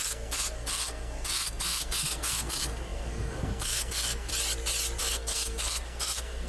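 Aerosol spray adhesive sprayed in short rapid bursts, about three or four a second, with a pause of about a second halfway through.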